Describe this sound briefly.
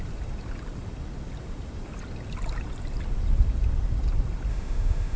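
Ocean surf on a beach, a steady faint wash of water.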